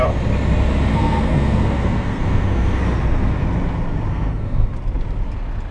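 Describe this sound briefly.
Cab noise of an HME Ferrara ladder truck under way: a steady diesel engine drone with road rumble.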